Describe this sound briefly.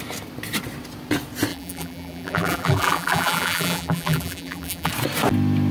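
Scattered clicks, clinks and short rustles of hands handling a soldering iron, wires and a circuit board on a workbench.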